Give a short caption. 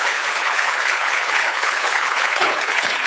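Audience applauding steadily after a talk, many hands clapping at once.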